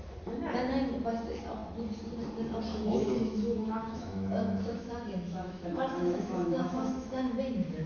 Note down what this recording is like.
Kinästhetics course, day 2, before morning lesson; the cellar souterrain room provides a peculiar reverb. "H2"